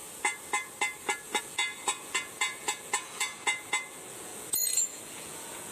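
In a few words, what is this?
hammer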